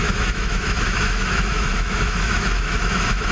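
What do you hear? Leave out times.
Kawasaki Versys 650 ridden at a steady road speed, heard from a camera on the bike. Its parallel-twin engine drones under a heavy, constant rush of wind noise, with no revving up or down.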